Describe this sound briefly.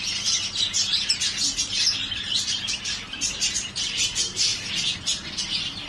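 Budgerigars chattering and chirping in fast bouts.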